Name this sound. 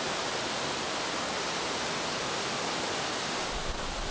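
rapids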